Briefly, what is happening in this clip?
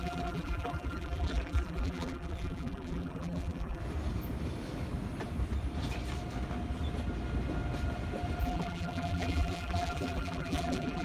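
Deutsche Bahn ICE 3 (class 406) high-speed electric train rolling slowly past: a loud rumble of wheels on rail with steady high whining tones and scattered sharp clicks.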